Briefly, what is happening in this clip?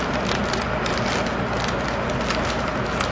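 Reed weavers being packed down on a basket with a packing tool and fingers: faint, irregular small clicks and rubbing of reed against reed, over a steady low background hiss.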